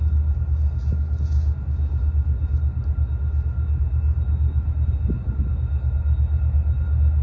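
Low, steady rumble of an approaching diesel locomotive, growing slightly louder, with a faint steady high whine above it.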